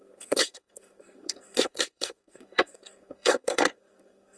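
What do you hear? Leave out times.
Chef's knife chopping onion, red bell pepper and garlic on a wooden cutting board: quick runs of sharp knocks of the blade against the board.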